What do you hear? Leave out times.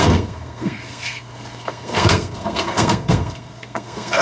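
An old built-in microwave oven being worked loose and tilted out of its cabinet opening: scrapes and knocks of its case against the cabinet.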